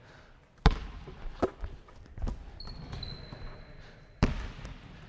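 Basketball bouncing on a wooden gym court, four separate irregular bounces, the third weaker than the rest. A faint thin high squeal runs between the last two bounces.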